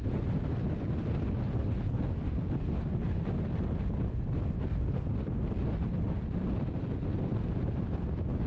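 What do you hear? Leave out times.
Car driving at highway speed: steady road and tyre noise mixed with heavy wind rumble on the camera's microphone, unchanging throughout.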